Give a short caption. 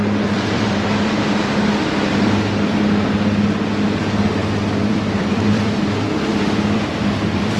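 Twin outboard motors running steadily at trolling speed, a constant low drone mixed with the rush of the boat's wake and wind.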